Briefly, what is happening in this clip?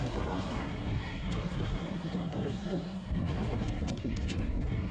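Steady wind rumble buffeting the microphone.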